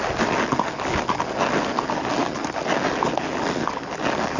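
A horse walking on a trail: uneven hoofbeats with a rustle of fallen leaves.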